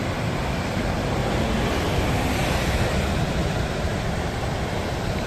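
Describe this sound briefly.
Ocean surf breaking and foaming onto the shore.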